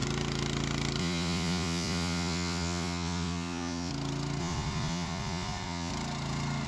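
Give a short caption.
Petrol motor hoe with an 8.5 hp single-cylinder engine running steadily under load as its rotating tines churn garden soil.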